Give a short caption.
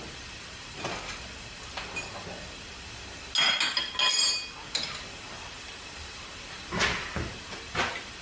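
Scattered metallic clinks and knocks from tools and parts being handled on a small vertical steam engine.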